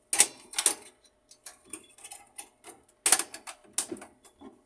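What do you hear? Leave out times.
Plastic and metal parts of a partly dismantled HP LaserJet 1300 laser printer clicking and tapping as they are handled and fitted by hand.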